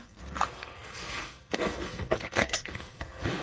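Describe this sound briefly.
Large cardboard carton being opened with a box cutter: the blade scraping along the edge and the cardboard flaps rustling.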